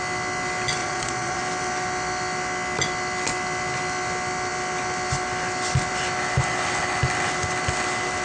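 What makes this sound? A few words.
electrical hum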